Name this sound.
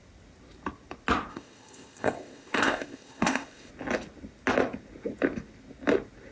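chewing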